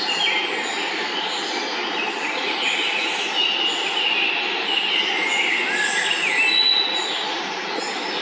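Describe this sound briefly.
Small birds chirping and trilling in many short, quick phrases over a steady hiss of background noise.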